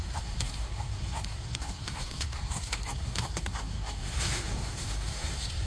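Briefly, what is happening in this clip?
Footsteps on a forest floor: irregular cracks and crunches of twigs and dry leaves underfoot.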